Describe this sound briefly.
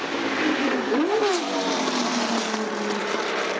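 Porsche race car engines at full speed on a circuit. The note falls in pitch as a car goes by.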